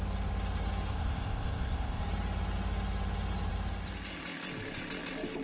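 Portable hydraulic sawmill's engine running steadily at idle, fading out about four and a half seconds in.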